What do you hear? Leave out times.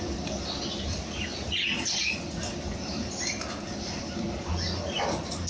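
Cockatiels bathing in a shallow plastic tub of water: short bursts of splashing and wing-fluttering, about six over the stretch, with brief squawks among them.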